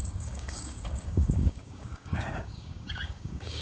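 Siberian husky in a harness moving about on concrete: scattered light taps and a few short breaths, over a low rumble.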